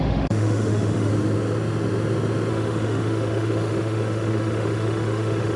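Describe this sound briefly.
Diesel engine of a JCB crawler excavator running steadily.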